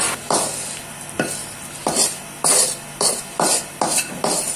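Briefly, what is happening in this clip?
Metal spatula tapping and scraping against a wok as stir-fried vegetables are pushed out onto a plate.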